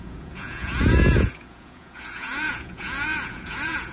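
Small brushless motor spinning a 3D-printed jet-pump impeller in short throttle bursts, its whine rising and falling in pitch. The first burst, about a second in, is the loudest and comes with a deep rush. Then come several quicker rev-ups about two-thirds of a second apart.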